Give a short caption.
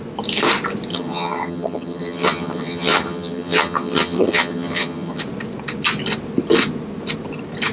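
A person chewing and biting food close to the microphone.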